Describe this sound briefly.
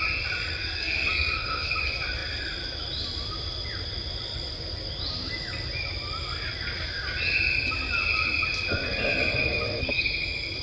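Forest insects chirring steadily in a high drone.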